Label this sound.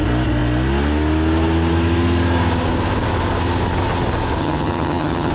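snowmobile engine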